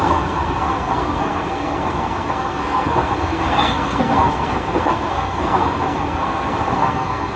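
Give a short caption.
Nishitetsu 9000 series electric train running, heard from inside the carriage: a steady rolling rumble of wheels on rail, with a few faint clacks over rail joints.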